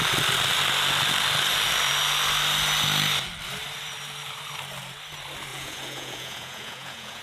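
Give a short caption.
Corded DeWalt jigsaw sawing through the thick, armoured scaled skin of an alligator gar.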